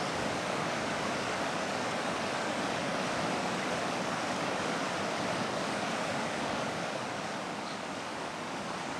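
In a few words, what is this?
river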